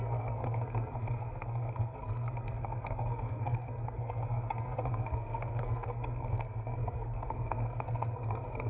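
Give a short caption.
Steady rumble of wind and road vibration on a handlebar-mounted GoPro Hero 4 while riding a bicycle along a paved path.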